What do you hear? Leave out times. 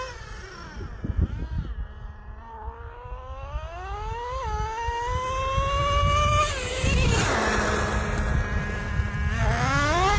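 Traxxas Nitro Slayer 1:8 RC truck's small nitro engine revving as it drives: a high, buzzing pitch that climbs and falls again and again.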